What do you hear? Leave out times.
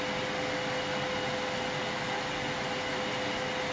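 Canister vacuum cleaner running steadily: an even rush of air with a constant whine from the motor.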